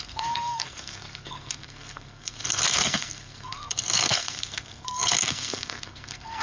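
Rustling and crinkling in three loud bursts, with short high whines between them that fall in pitch: a dog whimpering.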